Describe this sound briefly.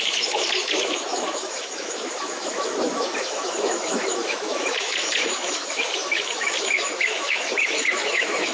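Summer insects trilling steadily.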